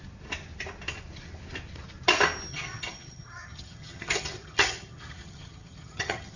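Metal clinks and clanks of a spanner turning the chain adjuster bolt on a motorcycle's rear axle: a handful of sharp knocks spread out, one leaving a thin high ring for about a second.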